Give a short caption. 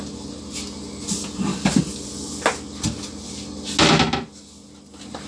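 Kitchen handling noise: plastic bag rustling and scattered sharp knocks and clinks of containers and lids being handled.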